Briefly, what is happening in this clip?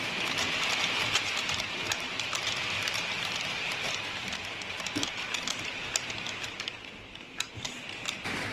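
H0-scale model freight train, hauled by a red ÖBB electric model locomotive, running along the layout's track: a steady whine with many small clicks from the wagons' wheels.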